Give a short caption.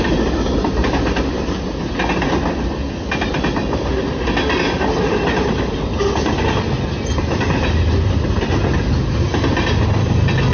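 Train running along the track, its wheels clicking over rail joints over a continuous rumble.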